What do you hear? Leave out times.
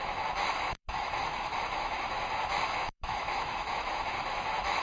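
Steady radio static hiss from a spirit box sweeping through stations.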